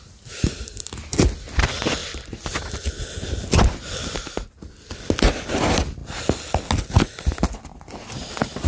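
Cardboard retail box of underwear being opened and handled by hand: a run of irregular scrapes, rustles and sharp clicks, with the loudest snap about three seconds in.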